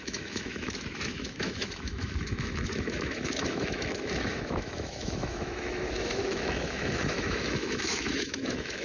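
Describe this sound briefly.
Riding noise from a KingSong S22 electric unicycle on a rough dirt trail: a continuous rumble of wind and tyre on the ground, broken by frequent knocks and jolts from bumps and stones.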